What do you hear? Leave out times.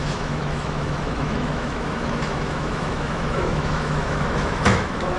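Steady running noise and low hum of a train heard from inside.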